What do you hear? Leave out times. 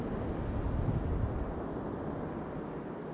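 Wind buffeting the camera microphone over a steady rush of sea water around a kayak.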